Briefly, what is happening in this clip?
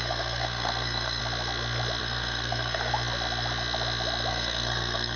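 Pressurised gas bubbling out of a hose submerged in a bucket of water as a refrigerator's sealed system is purged after a 141B flush, over a steady machine hum.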